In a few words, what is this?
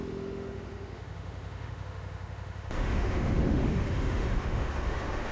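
motorcycle engine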